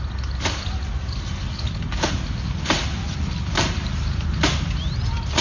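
Sharp chops of a hand blade striking tree branches, six blows at uneven intervals of about a second.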